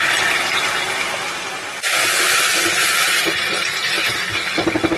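Masala frying in a nonstick kadhai, sizzling faintly. The sizzle breaks off abruptly about two seconds in and resumes, and near the end a spatula stirring the thick masala gives a few light clicks and scrapes.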